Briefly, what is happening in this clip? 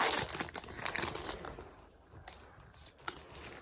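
Foil wrapper of a Pokémon trading-card booster pack crinkling and crackling as it is torn open by hand.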